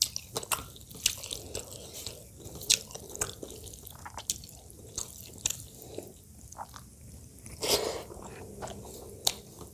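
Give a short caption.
Close-miked chewing of a mouthful of rice and fish curry, with frequent small wet mouth clicks and lip smacks.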